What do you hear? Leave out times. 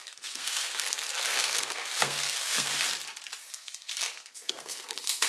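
Thin plastic carrier bags and a clear plastic cereal bag rustling and crinkling as they are handled and opened, in irregular bursts with short pauses. A brief steady outdoor hiss comes before the handling starts.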